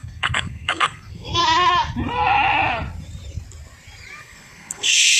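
Young Jamunapari billy goat bleating twice about one and a half seconds in: first a quavering, wavering bleat, then a shorter, rougher one. A few sharp clicks come before it, and a loud burst of hissing noise comes near the end.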